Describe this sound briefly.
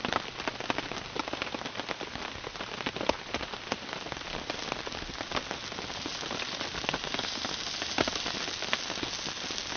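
Steady rain pattering on tent and tarp fabric, with a thick scatter of sharp drop hits.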